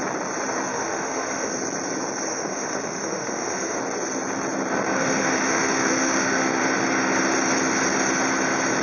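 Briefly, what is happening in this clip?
Honda Super Cub 90's single-cylinder four-stroke engine running steadily as the bike is ridden along, over a steady rush of wind and road noise.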